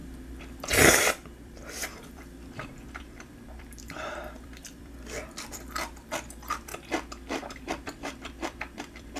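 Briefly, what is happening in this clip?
Close-up eating sounds of a person slurping instant ramyeon noodles in broth and chewing. There are four slurps.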